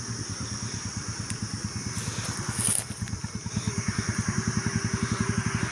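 An engine running with a rapid, even pulse that slowly grows louder, with a brief hiss about three seconds in.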